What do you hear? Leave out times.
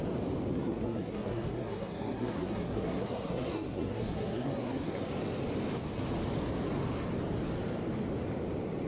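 Ocean surf breaking and washing over the shallows in a steady, loud wash, with wind rumbling on the microphone.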